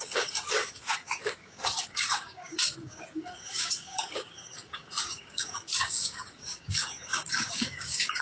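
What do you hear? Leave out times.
Close-up crunching and chewing of crisp chips: many short, sharp crackles in irregular runs.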